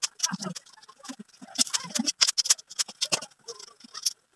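Irregular small metallic clicks and taps as bolts and nuts are fitted into the punched holes of steel angle bars on a shoe rack frame.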